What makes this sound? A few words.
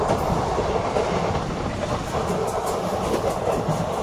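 passing train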